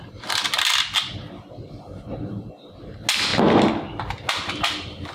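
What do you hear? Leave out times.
Plastic toy AK-47 being fired repeatedly.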